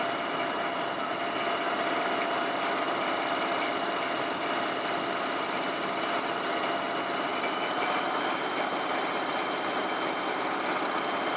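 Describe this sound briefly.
Diesel engine of a Harzkamel narrow-gauge diesel-hydraulic locomotive (HSB class 199.8, rebuilt from a DR V100), idling steadily. Its running carries a steady high whine.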